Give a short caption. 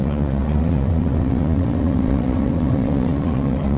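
Volvo B7TL double-decker bus on the move, with its Volvo D7C-275 engine and cooling fans running.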